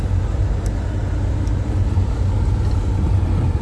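Steady low rumble of a car's engine and road noise, heard from inside the cabin while the car drives along.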